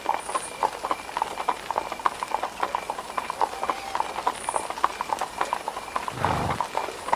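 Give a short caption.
Horse hooves clip-clopping steadily on cobblestones, a continuous patter of small hoof strikes.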